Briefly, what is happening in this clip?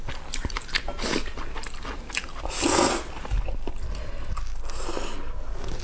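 Close-miked eating of spicy instant noodles.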